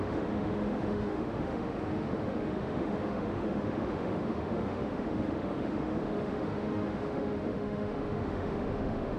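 Steady drone of ship engines, with a few held humming tones, under a constant rush of wind and water noise on the microphone.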